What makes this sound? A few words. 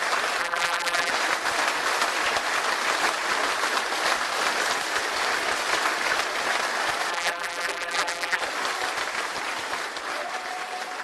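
applause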